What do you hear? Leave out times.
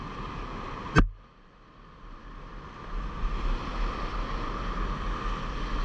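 Whitewater rushing around a kayak running river rapids, picked up close on a camera worn by the paddler, with water noise on the microphone.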